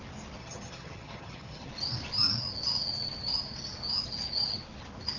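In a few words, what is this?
insect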